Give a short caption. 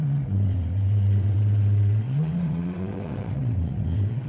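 Apollo Intensa Emozione's naturally aspirated 6.3-litre V12 idling and being revved several times.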